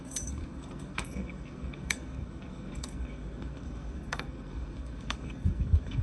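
Kitten eating dry kibble: scattered light clicks and ticks, with soft, low chewing thumps near the end.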